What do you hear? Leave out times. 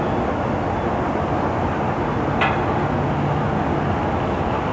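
Calm harbour ambience dominated by a steady low rumble of distant road traffic.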